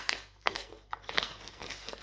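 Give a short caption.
A folded sheet of paper being unfolded and handled, crinkling and rustling in irregular bursts throughout.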